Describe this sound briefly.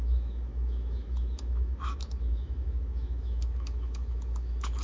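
Plastic mouse handled and turned in the hands: scattered small clicks and knocks over a steady low hum.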